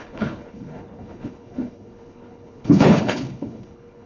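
A few light knocks in the first two seconds, then a loud bang about three seconds in that dies away within a second.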